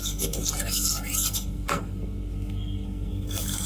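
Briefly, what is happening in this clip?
A metal whisk stirs and scrapes a thick flour batter around a steel kadai, clinking against the metal.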